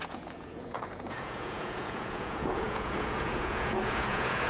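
Car driving onto a ferry, heard from inside the cabin: two sharp clunks about a second in as the wheels cross the loading ramp, then a steady rumble that grows louder as it rolls onto the deck.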